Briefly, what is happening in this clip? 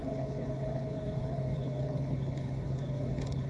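Garden-scale model streetcar running, heard from on board.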